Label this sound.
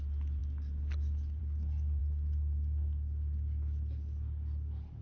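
rumble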